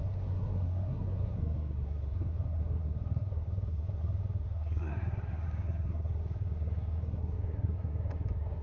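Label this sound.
motorcycle engine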